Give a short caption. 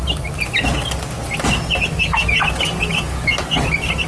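A flock of young chicks peeping continuously in short high chirps while they eat, with many sharp taps of beaks pecking feed from the tray.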